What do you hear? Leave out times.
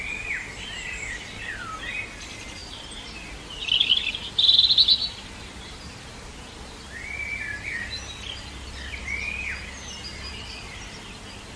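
Wild birds chirping and singing.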